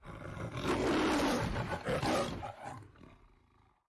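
The MGM logo's lion roar: a long roar, then a shorter second one, fading away toward the end.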